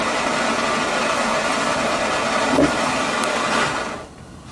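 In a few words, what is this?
gas torch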